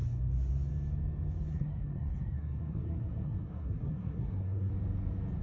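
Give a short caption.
Cabin sound of a 2013 Honda Accord Sport with a CVT under way.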